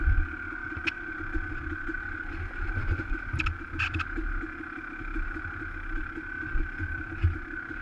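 Dirt bike engine running at low, steady revs, heard from the rider's helmet, with an uneven low rumble and a few sharp knocks and clatters as the bike picks its way over loose rock, most of them about three and a half seconds in.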